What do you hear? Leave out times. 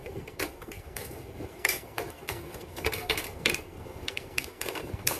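Hobby side nippers clipping plastic model-kit parts off their runners.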